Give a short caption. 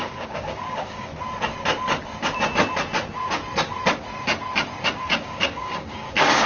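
HP Smart Tank 7605 inkjet printer printing a Windows test page over USB: a run of clicks and short mechanical strokes from the paper feed and print-head carriage.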